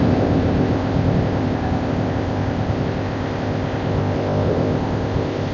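Steady low mechanical rumble with a faint hum, unchanging throughout.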